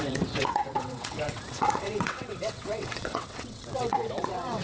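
Pickleball paddles hitting a hard plastic pickleball: a string of sharp, irregular pops, about seven in all.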